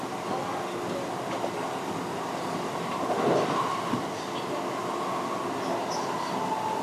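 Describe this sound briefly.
Running noise of a Kintetsu 8600 series resistor-controlled electric train at speed: a steady rumble of wheels on rail, with a couple of louder knocks over rail joints.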